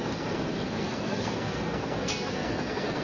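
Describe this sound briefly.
Pan Am Railways freight train rolling past at close range: a loud, steady rumble of freight cars with the clickety-clack of wheels over the rails.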